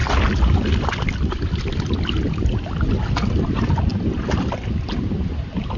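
River water splashing and sloshing in irregular bursts as a freshly found agate is rinsed in the shallows, with wind buffeting the microphone.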